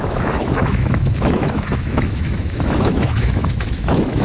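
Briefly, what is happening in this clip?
Wind buffeting a helmet-mounted camera's microphone as a downhill mountain bike rides fast over a loose dirt and gravel trail, with tyre noise and frequent irregular knocks and rattles from the bike over bumps.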